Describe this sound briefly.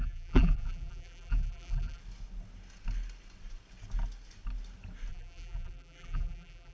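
Footsteps of a person running on grass and the rattle of carried gear, picked up close by a body-worn camera, over a low rumble on the microphone.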